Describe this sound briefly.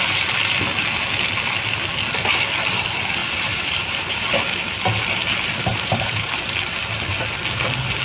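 Beaten eggs and sliced bitter gourd sizzling in a hot wok.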